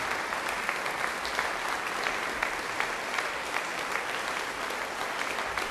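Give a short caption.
Concert audience applauding.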